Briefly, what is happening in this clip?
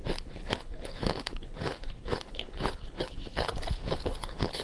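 Shaved ice mixed with matcha and milk powder being crunched and chewed right at the microphone: a rapid, unbroken run of crisp crunches.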